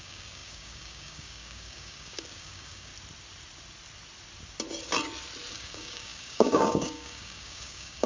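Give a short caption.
Chicken drumsticks sizzling in hot oil in a pan.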